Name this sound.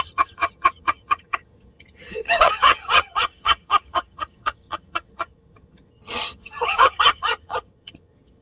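laughter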